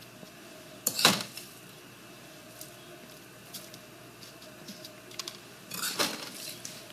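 A metal spoon clinking and scraping against a pie dish while crumb topping is spread over a pie, with two louder clatters, about half a second in and about five and a half seconds in, and light ticks between.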